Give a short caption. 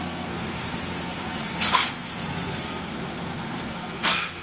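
Metal spatula stirring pav bhaji on a large flat griddle (tawa).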